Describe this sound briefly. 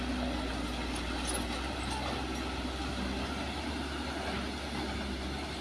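Kobelco SK200 hydraulic excavator's diesel engine running steadily under working load while it swings and digs soil, with several sharp knocks scattered through.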